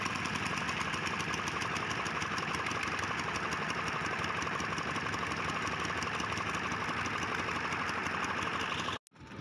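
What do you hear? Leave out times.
Engine of a concrete mixer machine running steadily with a fast, even knocking beat.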